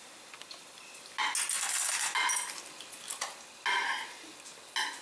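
Stainless steel dog food bowl holding dry kibble clanking and clattering as a Cavalier King Charles Spaniel noses at it. There are several sharp metallic clatters with a brief ringing after each, the first coming about a second in and the last near the end.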